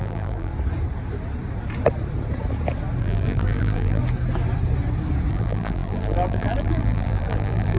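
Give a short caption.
A vehicle engine running nearby at a steady, low idle.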